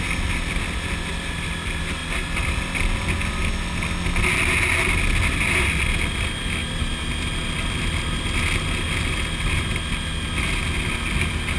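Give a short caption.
Motorcycle riding at a steady cruise: a Suzuki V-Strom's V-twin engine running under wind rush, picked up by a camera mounted on the bike.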